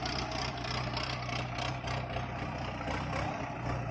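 Indo Farm 3055 tractors' diesel engines running steadily, with a regular pulsing of about four beats a second that fades out about halfway through.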